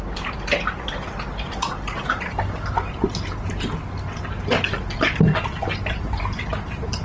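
Two corgis eating dry kibble from their bowls: irregular crunching and sharp clicks of kibble and teeth against the bowls, the loudest click about five seconds in, over a faint steady low hum.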